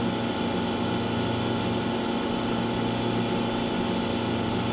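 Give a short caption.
Steady mechanical hum of running machinery.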